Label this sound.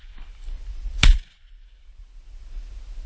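shotgun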